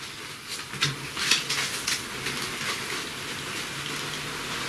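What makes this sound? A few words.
playing cards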